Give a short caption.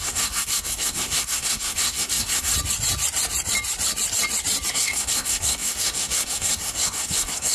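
Silky BigBoy folding pruning saw cutting smoothly through a hardwood tree trunk with quick, even push-pull strokes.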